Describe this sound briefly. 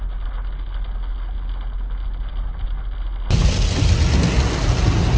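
Car driving in heavy rain, heard from inside the cabin: a steady, muffled road and engine rumble.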